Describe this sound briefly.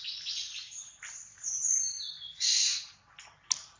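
Birds chirping in short, high whistled calls and trills, some sliding down in pitch.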